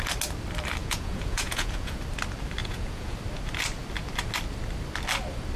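YJ Windmill Cube being scrambled by hand: quiet, irregular plastic clicks as its layers are turned, with a few louder snaps along the way.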